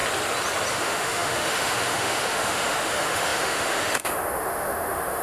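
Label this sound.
ambient noise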